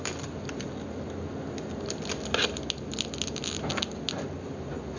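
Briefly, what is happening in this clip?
Clear plastic packaging on small hand garden tools (a mini trowel and hand rakes) crinkling and crackling as they are handled, with scattered sharp clicks and taps, over a steady low background noise.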